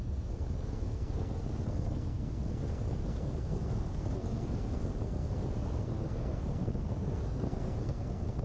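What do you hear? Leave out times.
Heavy wind buffeting on an exterior camera on a McLaren 650S at track speed, with the car's twin-turbo V8 heard underneath.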